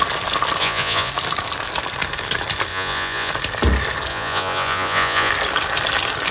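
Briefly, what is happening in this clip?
Eggs sizzling in oil in a small cast-iron skillet over a gas flame, a steady hiss thick with small rapid pops.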